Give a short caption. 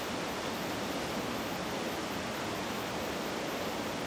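Steady rushing noise of a river in flood, even and unbroken throughout.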